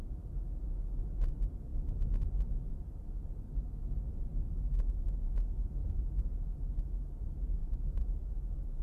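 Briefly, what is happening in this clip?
Low, steady rumble of a car driving, engine and road noise as picked up by a dashcam microphone inside the car.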